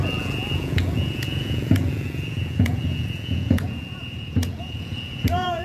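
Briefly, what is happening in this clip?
Ngo longboat crew paddling in rhythm: sharp paddle knocks and splashes with each stroke, crew calls, and a high tone repeated in short pulses that keeps the stroke.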